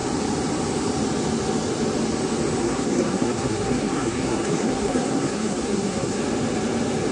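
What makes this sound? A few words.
engine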